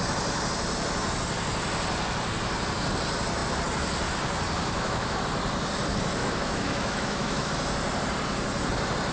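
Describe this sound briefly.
Gas torch flame heating the rim of a dented motorcycle wheel for straightening: a steady, unbroken hiss-roar.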